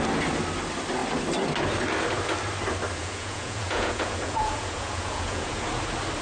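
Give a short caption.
KONE Monospace machine-room-less traction elevator heard from inside the car as it starts to travel up.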